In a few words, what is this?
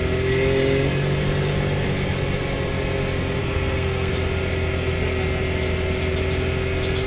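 UTV engine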